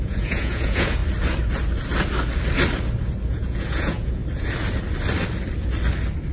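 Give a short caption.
A Shih Tzu tearing and chewing a sheet of thin tissue paper with her teeth: irregular paper rustling, crinkling and ripping throughout.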